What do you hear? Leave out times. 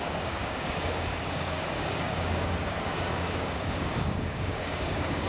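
Empty autorack railcars rolling past, a steady rumble and hiss of wheels on the rails.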